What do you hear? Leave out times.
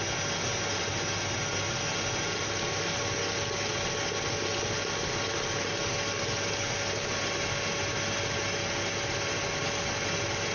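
Electric stand mixer running at a steady speed, its motor giving an even hum as the flat beater turns through creamed cake batter in a glass bowl while beaten egg is slowly trickled in.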